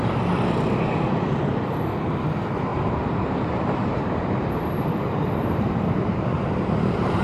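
Steady roar of city road traffic heard from a moving bicycle, with engines and tyres of passing vehicles blending into one even noise.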